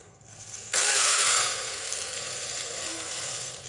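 Dry split lentils (yellow arhar and red masoor dal) being poured from a steel plate into a plastic storage jar. The grains make a rushing hiss that starts suddenly about a second in, is loudest at first, then runs evenly and stops just before the end.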